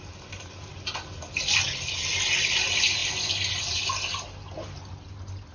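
Water poured in a stream from an aluminium vessel into a pot of thick masala, splashing steadily from about a second in for some three seconds, then stopping. This is the cooking water being added for the pulao before the rice goes in.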